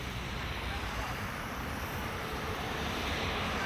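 Road traffic passing on a busy city bridge, a steady rumble and hiss of tyres and engines that swells near the end as a vehicle passes close by.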